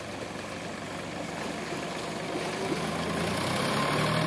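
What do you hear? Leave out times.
Sonalika DI 745 III tractor's diesel engine running steadily.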